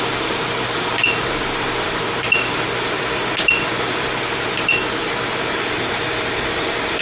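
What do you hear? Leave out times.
Push-button keys on a home-built ProtoPhone GSM phone pressed one at a time, about fourteen presses. Each press gives a sharp click and a short high beep from the board's buzzer, confirming the keypress.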